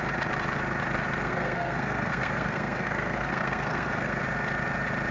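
Small engine running steadily at a constant pace, driving a homemade water-well drilling rig while it drills.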